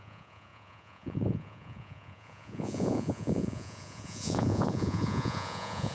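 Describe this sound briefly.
Blizzard wind buffeting the microphone in irregular gusts, over the running of snowplow trucks.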